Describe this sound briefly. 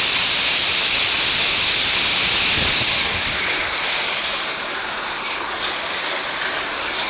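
Strong gusting wind of about 45 mph blowing hail, buffeting the microphone as a loud, steady rush of noise.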